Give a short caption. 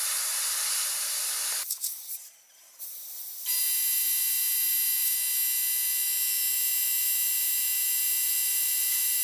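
Plasma cutter cutting steel sheet.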